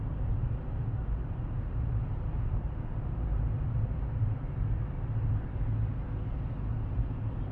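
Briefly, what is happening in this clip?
Dodge Challenger cruising at highway speed, heard from inside the cabin: a steady low drone of engine and tire rumble.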